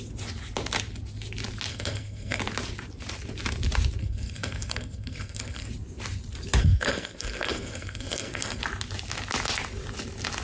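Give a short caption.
Hands crushing and crumbling powdery reformed gym chalk: irregular soft crunches and crackles, with a few louder crunches scattered through.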